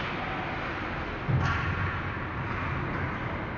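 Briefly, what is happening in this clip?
Ice rink din during a hockey game.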